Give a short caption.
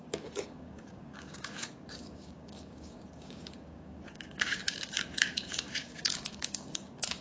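Handling of a drink can's plastic capsule cap and its prize packaging: a few sharp plastic clicks.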